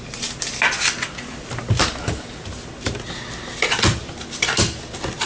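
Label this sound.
trading cards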